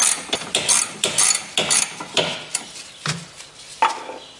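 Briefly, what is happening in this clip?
18 mm ratcheting wrench clicking as it backs off the lower nut of a front stabilizer link.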